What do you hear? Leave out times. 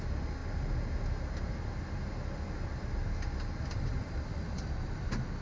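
Steady low rumble inside a Boeing 737-800 cockpit as it taxis in with its CFM engines running at idle, with a few faint ticks.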